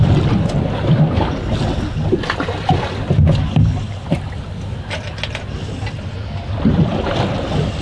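Fishing boat drifting at sea: wind gusting over the microphone and water slapping against the hull, with a few sharp knocks about halfway through.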